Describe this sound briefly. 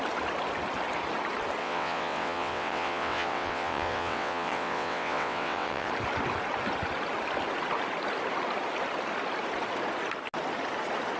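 Shallow rocky stream running steadily over stones, with a few brief knocks and low bumps from hands moving stones in the water.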